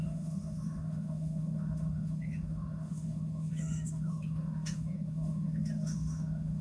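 Steady drone of a jet airliner's engines and airflow heard inside the passenger cabin, with a strong, even low hum.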